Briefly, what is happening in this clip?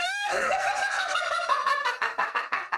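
A person's loud, high-pitched maniacal cackling laugh in quick repeated pulses.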